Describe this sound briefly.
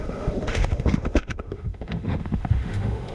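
A plastic dashboard trim piece being handled and fitted back into place: a string of small clicks and taps with rustling, and low bumps of handling on the microphone.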